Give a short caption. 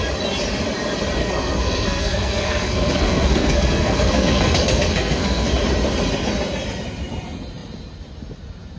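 Freight train's covered hopper cars rolling past, wheels clacking over the rail joints.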